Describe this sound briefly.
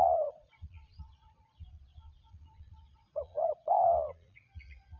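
Spotted dove cooing over and over, loud, full coos in short phrases of two or three notes, with pauses between phrases. Faint chirps of small birds sound higher up.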